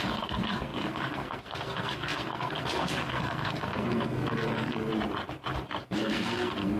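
Slime mixture being stirred by hand in a plastic bowl, making irregular soft clicks and scrapes, with short low pitched tones in the background.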